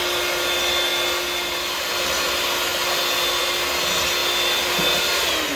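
Electric hand mixer running steadily, its beaters whisking egg whites in a glass bowl. Near the end it is switched off and its whine falls in pitch as the motor winds down.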